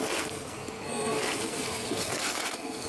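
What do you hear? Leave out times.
Bagless upright vacuum cleaner running over a rug and sucking up small hard debris (plastic bits, beads, buttons, puzzle pieces), which crackle and rattle as they are pulled up into the clear dust cup. A steady motor tone sits under many quick irregular clicks, played back at double speed.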